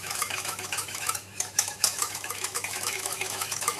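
Metal wire whisk beating instant coffee, sugar and hot water in a plastic bowl, rapid scraping and clicking strokes with a short break about one and a half seconds in: whipping dalgona coffee until it foams.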